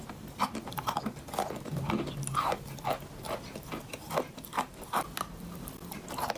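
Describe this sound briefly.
A lump of cream-coloured eating chalk being bitten and chewed: a dense, irregular run of sharp crunches and crumbling clicks.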